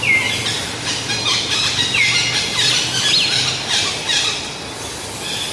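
Forest ambience: a bird gives a short call that drops in pitch and levels off, a few times, over a steady high buzz of insects.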